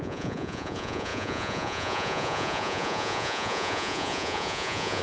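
Mine-train roller coaster cars rolling along the track: a steady rumble and clatter of wheels on rail, with a faint, steady high whine running through it, growing a little louder about two seconds in.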